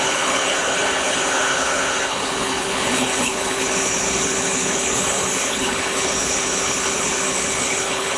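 Citizen A20VII CNC Swiss-type lathe machining a stainless steel bone screw. It gives a steady mechanical hum and hiss with a high whine that switches on and off and shifts a few times, plus a few light clicks.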